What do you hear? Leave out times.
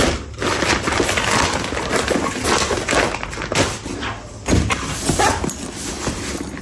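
Rustling and crinkling from a backpack and its packaging being handled, with scattered clicks and knocks.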